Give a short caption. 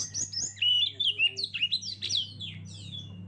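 Oriental magpie-robin singing.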